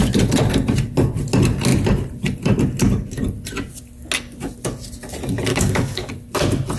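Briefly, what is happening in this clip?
2011 Honda CR-V's rusted rear brake caliper being pried with a flat screwdriver and rocked by hand on its bracket: irregular metal clicks, clinks and scraping as the stuck caliper resists coming free.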